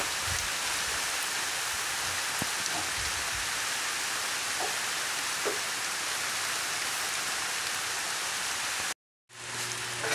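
Steady rain falling on trees and ground, an even hiss with scattered drop ticks. The sound cuts out for a moment about nine seconds in, then the rain returns over a low steady hum.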